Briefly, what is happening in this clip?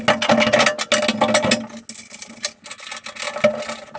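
Rapid clicking of a ratchet spanner on bolts, broken up by knocks and scrapes of wooden boards being set in place and bolted on.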